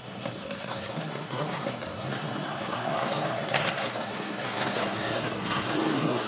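Toyota FJ Cruiser crawling down a steep rocky dirt slope: its tyres crunch over gravel and stones and its engine runs low underneath. It gets louder from about half a second in as the vehicle comes close.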